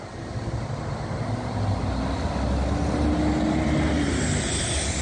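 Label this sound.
bus engine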